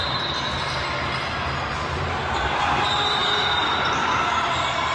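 Basketball game in a gymnasium: a ball bouncing on the court amid an echoing din of play, with short high squeaks right at the start and again about three seconds in.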